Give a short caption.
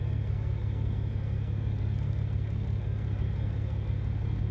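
Semi truck's diesel engine idling steadily, heard from inside the cab: a constant low drone that does not change.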